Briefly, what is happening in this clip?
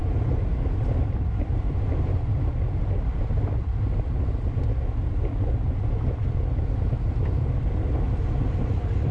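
Steady, loud wind rumble buffeting the microphone of a camera riding on a bicycle at race speed.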